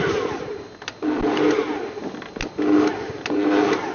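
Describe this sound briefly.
Electric stand mixer running slowly, beating firm butter into flour, semolina and powdered sugar for a stiff cookie dough. Its motor hum swells and dips.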